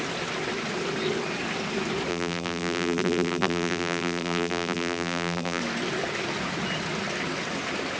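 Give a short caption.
Steady running and trickling water of a koi pond, with a few faint clicks scattered through it.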